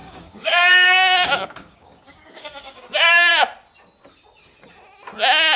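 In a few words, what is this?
goat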